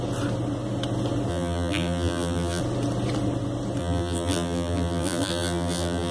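A few faint clicks and rubbing as a plastic Fresnel lens cap is pressed back onto a PIR motion-sensor module and the board is handled, over a steady low hum.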